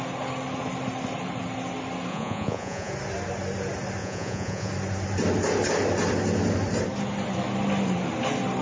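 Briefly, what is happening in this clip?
Metal workshop noise.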